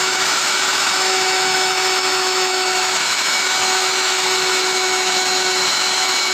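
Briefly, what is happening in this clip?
Hand-held electric plunge router running at speed, its bit cutting a carved flower pattern into a wooden board: a steady motor whine over the hiss of cutting.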